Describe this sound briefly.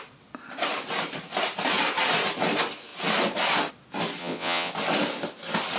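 A dry drawing stick scratching and scribbling across a stretched canvas, laying down black lines in a quick run of strokes.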